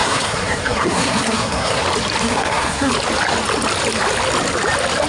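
Footsteps wading through shallow floodwater: steady sloshing and splashing of water around the feet, with one sharp louder splash or knock near the end.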